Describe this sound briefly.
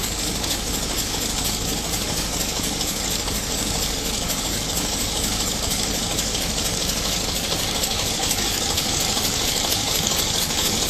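Vintage three-cylinder Dutch stationary diesel engine with a large flywheel, running steadily with an even, fast beat.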